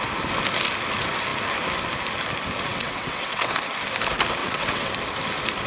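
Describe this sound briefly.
Electric bike riding along a dry dirt track: steady tyre rolling noise, with a few sharp knocks and rattles from the bike over bumps.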